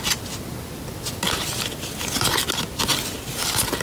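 2017 Topps Series 2 baseball cards being flipped through one by one, the card stock sliding and ticking softly as each card is moved to the back of the stack. The sound is faint, with a sharper tick about one and a half seconds in.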